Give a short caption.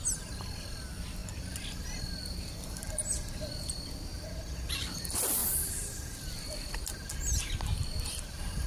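Evening lakeside ambience.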